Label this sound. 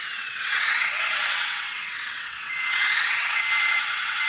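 RC wheel loader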